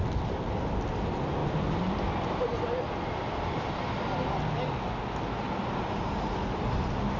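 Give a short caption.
Steady road traffic noise from the elevated highway overhead, with faint voices talking now and then.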